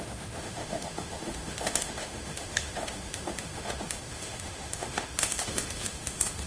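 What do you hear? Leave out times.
A small plastic spatula scraping pressed eyeshadow out of the pans of a toy makeup palette.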